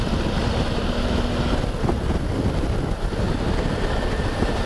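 Motorcycle being ridden at road speed: engine running steadily under heavy wind rush on the microphone, with a faint steady engine hum in the first couple of seconds.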